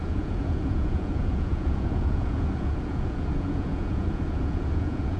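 Steady low road and tyre rumble inside the cabin of a moving Waymo Jaguar I-Pace, an electric car with no engine note.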